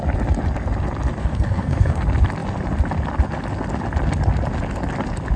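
A pot of red stew boiling hard on a camp gas stove: dense, steady bubbling and popping with occasional low plops.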